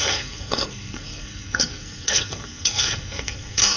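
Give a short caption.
Flat metal spatula scraping and clinking against a metal kadhai as roasted almonds and raisins are stirred and scooped out of hot ghee, in short irregular strokes with a light sizzle.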